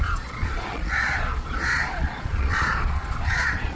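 A bird giving four short, harsh calls, about one every 0.8 s, starting about a second in, over a low rumble.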